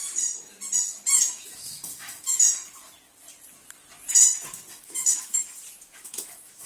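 Parson Russell terrier making excited, high-pitched squeaky noises in short bursts, several times over, during a post-bath burst of frantic running and rolling.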